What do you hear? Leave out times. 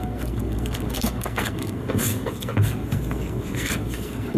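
Trading cards and plastic card sleeves being handled on a table.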